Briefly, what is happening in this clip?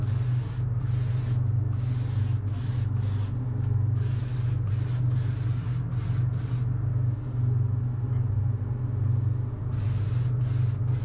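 Gravity-feed paint spray gun hissing as it sprays paint onto the shotgun's metal barrel and action parts, in a long run of passes broken by many brief pauses as the trigger is released.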